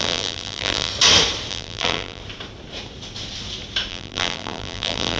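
Plastic ceiling-cassette air-conditioner panel and grille being handled overhead: a handful of scattered knocks and clatters, the loudest about a second in.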